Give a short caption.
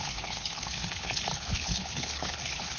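Water poured gently from a jerrycan into a plastic basket, splashing and draining through the mesh as it carries catfish fingerlings out with it; a steady pouring and trickling sound.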